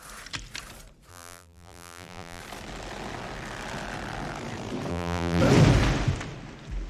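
Two-man crosscut saw cutting through a tree trunk in quick strokes, then the tree cracking and coming down, building to a heavy crash about six seconds in. One sharp axe chop near the end.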